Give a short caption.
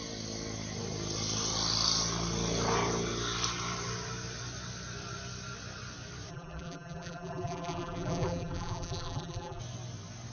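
Small motorcycle engine running.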